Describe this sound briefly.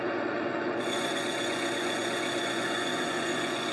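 Boye & Emmes 16-inch engine lathe running steadily under power while turning a wheel spacer, a steady mechanical whine from the gearing with the cutting tool working an interrupted cut across the spacer's holes.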